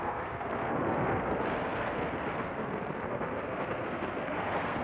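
Wind buffeting an action camera's microphone in a steady, rough rush, mixed with the wash of breaking surf around the horse's legs.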